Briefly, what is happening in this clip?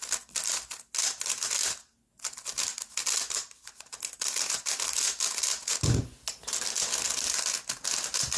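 Brand-new MoYu WR M 2021 Maglev 3x3 speedcube turned quickly by hand: a rapid, uneven clatter of plastic layers clicking.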